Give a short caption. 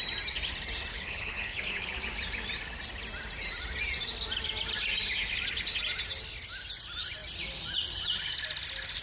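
Songbirds singing and calling over a steady, fast chirping of insects.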